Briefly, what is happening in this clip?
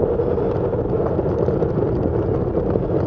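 Steady wind and road rumble picked up by a camera mounted on a moving bicycle, with a constant low hum and no distinct events.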